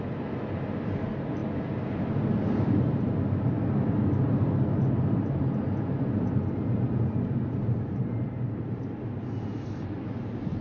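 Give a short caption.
Abarth 500e electric hatchback being driven at speed: a steady low rumble of tyre and road noise.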